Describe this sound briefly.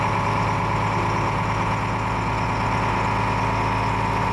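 Small passenger-and-car ferry's engine running steadily under way, a continuous low hum with a higher whine, heard from the open deck.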